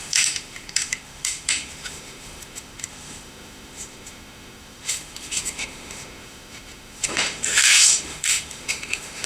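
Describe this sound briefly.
Small plastic building bricks clicking and snapping as they are handled and pressed together by hand, in many short, irregular clicks.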